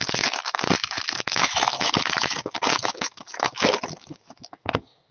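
Foil wrapper of a Panini Prizm basketball card pack crinkling and crackling as it is torn open by hand. The crackling is dense for about four seconds, then thins to a few scattered crackles.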